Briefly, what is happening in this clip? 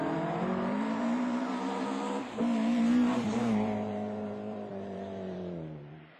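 Rally car engine revving hard as the car accelerates past.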